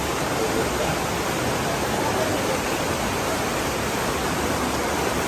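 Steady, even rushing of flowing river water.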